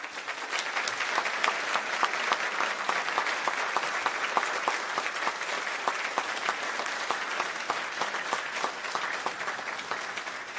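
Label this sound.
applause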